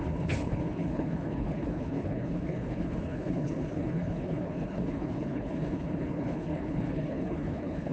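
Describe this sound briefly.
Steady running hum inside a stopped TTC streetcar.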